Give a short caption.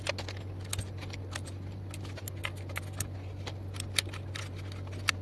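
Keycaps being pressed onto a mechanical keyboard's blue switch stems: many irregular, light plastic clicks and clacks, over a steady low hum.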